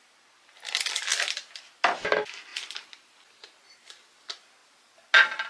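Silicone spatula scooping and scraping stiff meringue out of a glass bowl into a plastic piping bag, with crinkling of the bag and light clicks of the spatula against the bowl and mug. The sound comes in several short scraping bursts, a few light clicks, and a louder rustle near the end.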